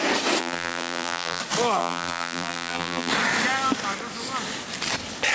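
Snowboards sliding and carving over packed snow, a steady scraping hiss, with a voice calling out for a couple of seconds near the middle.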